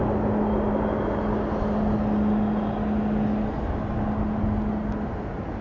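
Boeing 777-200's General Electric jet engines running at taxi power as the airliner rolls past: a steady rush with a low hum that fades out about four and a half seconds in, the level easing slightly near the end.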